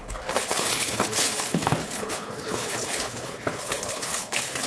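A cardboard trading-card hobby box being opened and the foil wrapping inside rustling and crinkling under the fingers, with many small crackles and clicks.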